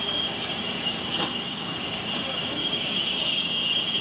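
Tsunami floodwater rushing through a street with debris, a continuous noise, under a steady high-pitched alarm tone; a single sharp knock about one and a half seconds in.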